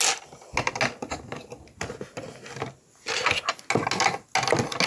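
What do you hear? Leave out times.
Plastic Lego pieces being handled and pressed together.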